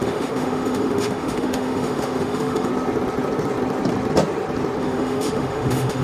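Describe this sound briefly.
Crab pieces simmering in coconut milk in a wok, a steady bubbling, stirred with a silicone spoon. Two short clicks of the crab shells knocking.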